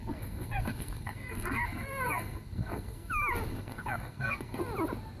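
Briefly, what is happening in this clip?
Four-day-old puppies whimpering and squeaking faintly while they nurse.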